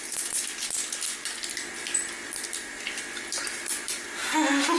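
A person chewing a big mouthful of iced cupcake: many small, sharp, wet mouth clicks, then a short hummed 'mm' about four and a half seconds in.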